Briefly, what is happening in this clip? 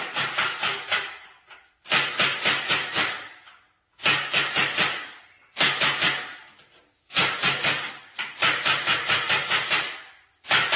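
Claw hammer tapping a pressed-steel (tin) car grille against a socket held behind it as a dolly, knocking down the high spots around a dent.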